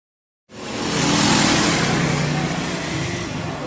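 Street traffic noise with a steady engine hum, fading in from silence in the first second.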